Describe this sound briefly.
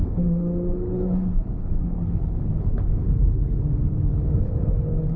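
Porsche 911 Carrera S (991) 3.8-litre flat-six engine accelerating through the gears.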